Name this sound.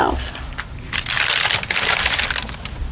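packaging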